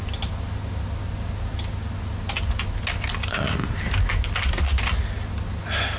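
Computer keyboard and mouse clicks, a few scattered keystrokes at a time, over a steady low hum.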